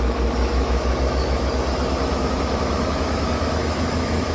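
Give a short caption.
Heavy turbocharged diesel engine on earthmoving equipment, pulled from idle to full load against the applied retarder.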